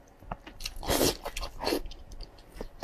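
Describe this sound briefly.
Close-miked eating: a person biting, tearing and chewing a large piece of saucy braised meat held in the hands, the bites coming at irregular intervals.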